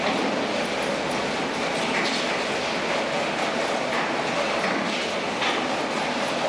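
Industrial waste shredder and wheel loader working: a steady dense mechanical din with irregular sharp clanks and cracks standing out about once a second.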